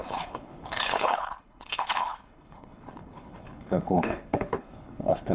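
Small dismantled circuit-breaker parts being handled in a glass bowl and plastic bags. A sharp click comes first, then two short spells of rattling and rustling about a half and one and a half seconds in.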